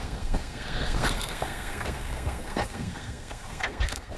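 Outdoor sound aboard a small fishing boat with no motor running: a low wind rumble and water noise, with a few sharp knocks about a second in, near three seconds and near the end.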